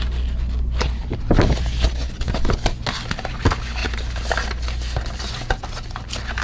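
Paper and thin plastic rustling and crinkling as the contents of a K-pop album are handled, with irregular small taps and clicks and one sharper crackle a little under two and a half seconds in.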